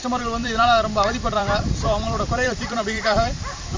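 A man's voice speaking steadily, with a low rumble of wind on the microphone underneath.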